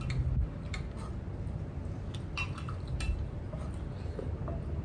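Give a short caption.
Metal spoons, forks and a soup ladle clinking against ceramic bowls, plates and a pot while people eat.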